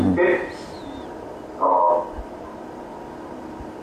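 A man's voice over a Skype call in short utterances with pauses: a sound falling in pitch at the very start, one more short syllable about two seconds in, then a pause.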